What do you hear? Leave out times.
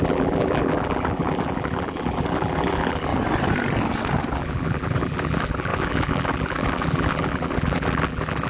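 Wind buffeting the microphone over the steady engine and road noise of a moving vehicle, recorded from an open-sided passenger seat.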